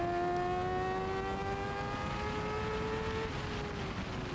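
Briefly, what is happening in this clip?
F2 racing sidecar's engine at race speed, heard onboard.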